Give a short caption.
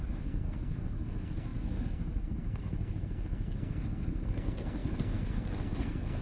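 A steady low rumble of wind on the microphone, with small sea waves washing against shoreline rocks.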